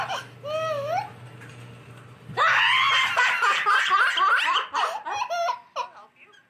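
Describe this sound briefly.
A toddler and a woman laughing together in two long, hearty bouts, the child's high-pitched laughter prominent.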